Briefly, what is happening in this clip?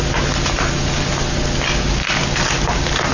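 Silicone baking paper crinkling and rustling in scattered short, soft crackles as it is rolled tightly around layers of Big Mac bun, patties and vegetables.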